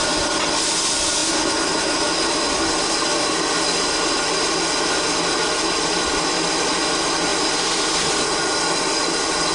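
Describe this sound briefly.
LMS Ivatt Class 2MT 2-6-0 steam locomotive standing at the platform, simmering with a steady hiss of steam.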